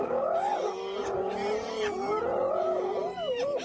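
A pack of spotted hyenas calling all at once: many overlapping squealing, wavering calls that rise and fall in pitch, the excited calling of hyenas contesting a kill with a lion.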